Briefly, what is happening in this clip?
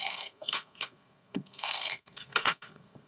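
Double-sided tape runner drawn along a piece of card.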